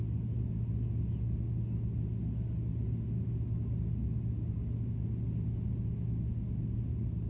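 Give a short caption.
Jet airliner cabin noise during taxi, heard from a window seat over the wing: a steady low hum and rumble.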